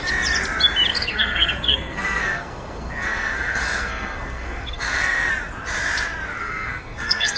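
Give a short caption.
Rooks cawing over and over, harsh calls following one another with short gaps, with fainter higher chirps from smaller birds now and then.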